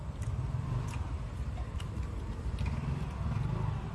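A steady low rumble, with scattered short clicks and smacks of someone chewing meat off the bone close to the microphone.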